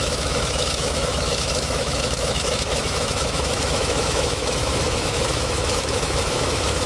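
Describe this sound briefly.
Douglas DC-6's Pratt & Whitney R-2800 radial piston engines running steadily on the ground, a loud, continuous rumble with propeller noise.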